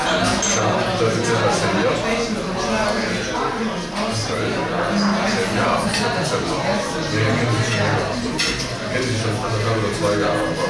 cologne, mainzer str, mainzer hof
inside the mainzer hof restaurant on an early evening
soundmap nrw: social ambiences/ listen to the people in & outdoor topographic field recordings